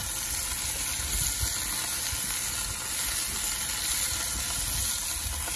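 Bacon-wrapped steaks sizzling steadily in a very hot cast-iron skillet, a steady hiss of searing meat, over a low uneven rumble.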